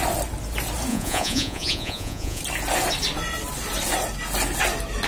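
Hand-milking a cow into a plastic bucket: jets of milk squirting into the pail in quick hissing spurts, about two a second, as the hands pull the teats in turn.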